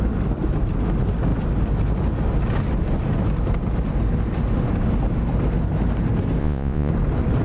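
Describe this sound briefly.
Vehicle engine and tyre noise heard from inside the cab while driving along a snow-covered dirt track: a steady low rumble.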